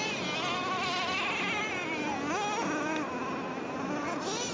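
Gas-powered RC car's small two-stroke engine buzzing at a high pitch, its note rising and falling as the throttle is worked. The note dips about two and a half seconds in, then climbs again.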